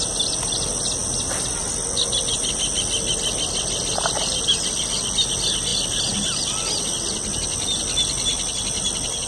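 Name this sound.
insects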